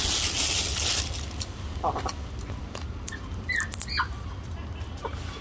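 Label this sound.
chicken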